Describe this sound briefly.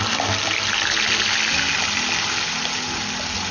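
Wet ground masala paste of onion, tomato and herbs dropped into hot oil in a steel kadhai.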